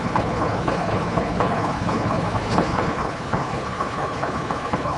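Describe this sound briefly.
A train running on rails.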